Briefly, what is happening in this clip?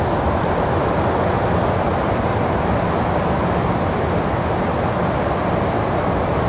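Fast river water rushing over a riffle: a steady, unbroken wash of moving water.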